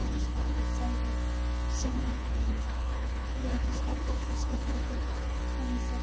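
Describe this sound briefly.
Steady electrical mains hum, a low buzz made of many even tones that does not change.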